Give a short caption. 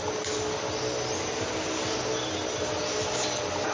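Insects trilling steadily at one high pitch, with a few faint scattered ticks.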